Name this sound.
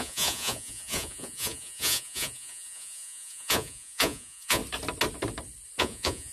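knocking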